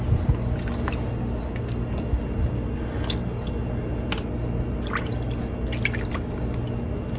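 Scattered small drips and splashes of water as a leather baseball glove is held and shifted underwater in a filled sink, over a steady low hum.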